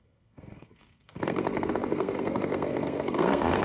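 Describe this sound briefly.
Kioritz ECHO 302 two-stroke chainsaw on a test run: the throttle is blipped again and again.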